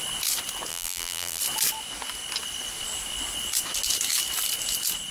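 Dry twigs and leaf litter crackling and snapping in irregular sharp cracks as sticks are handled and piled for a campfire. Insects trill steadily underneath, one on a single high note and another pulsing faster and higher.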